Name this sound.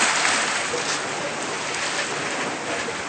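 sea wash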